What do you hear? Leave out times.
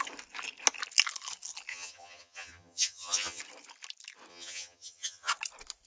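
A person chewing and crunching food close to the microphone.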